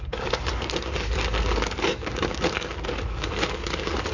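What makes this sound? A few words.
paper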